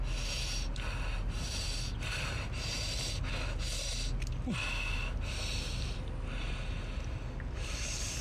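A man blowing short, sharp breaths out through pursed lips again and again, roughly every two-thirds of a second, to cool cooked sea snail meat that is too hot to handle or eat.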